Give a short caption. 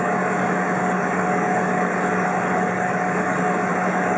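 Cessna's engine and propeller running steadily, heard inside the cabin as the plane taxis along the runway after landing.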